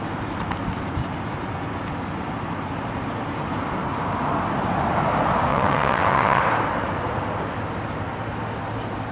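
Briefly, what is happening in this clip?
A passing car or truck on the road.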